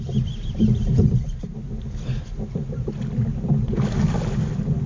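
Low, steady rumble of wind and water around a kayak on the water, with a few small knocks and a short hiss about four seconds in.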